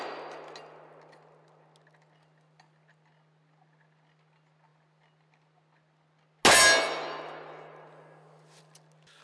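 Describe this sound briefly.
Seven shots from a Colt 1911 .45 ACP pistol, fired at an uneven pace with a long pause before the last one.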